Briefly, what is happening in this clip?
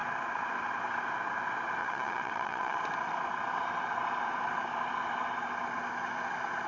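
Steady underwater hum and hiss picked up by a camera submerged with a cuttlefish jig rig, unchanging in level, with no distinct events.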